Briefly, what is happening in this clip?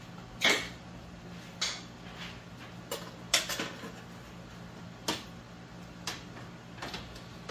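Irregular clanks, clicks and knocks of metal parts and hand tools being handled while the upper radiator mount is refitted over a Jeep Cherokee XJ's new radiator, over a steady low hum.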